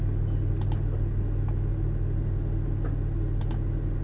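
Two sharp computer-keyboard clicks, about half a second in and near the end, over a steady low electrical hum.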